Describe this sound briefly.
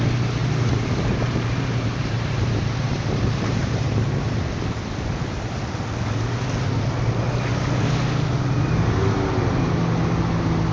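Engine of the vehicle carrying the camera running steadily on the move, a low hum under steady wind and road noise.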